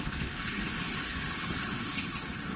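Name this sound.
train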